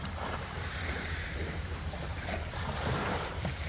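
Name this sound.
waves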